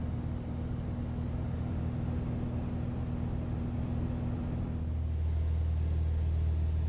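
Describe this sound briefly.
Cessna 182's piston engine and propeller heard from inside the cockpit, a steady deep drone, with sudden shifts in tone where shots of takeoff, cruise and landing roll are cut together.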